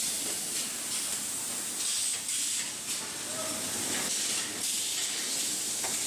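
Steady hiss and din of a packing line's machinery and fans, with a few short metallic clanks as square oil tins are handled on steel tables.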